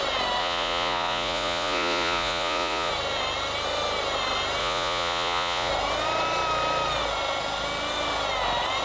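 Corded electric drill with a 1 3/8-inch bit boring through a stack of four eastern red cedar boards. The motor whine is steady and loud, wavering up and down in pitch throughout.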